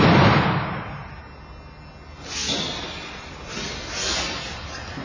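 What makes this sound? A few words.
judo throw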